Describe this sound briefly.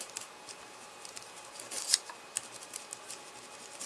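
Pen writing on paper: faint, short scratchy strokes as a label is written.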